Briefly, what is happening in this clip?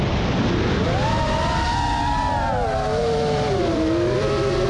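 Brushless motors and propellers of a 5-inch FPV quadcopter (T-Motor Velox motors) whining over a steady rush of air.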